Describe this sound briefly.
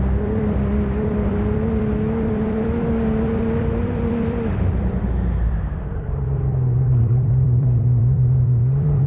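Off-road vehicle engine pulling hard across sand dunes.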